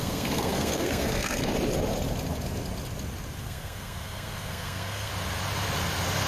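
Two Jeep Wranglers driving slowly through deep snow: the red 2012 Wrangler JK passes close about half a second in, its engine running under a low hum and its tyres churning snow. Then the white 1997 Wrangler TJ's engine grows louder as it approaches near the end.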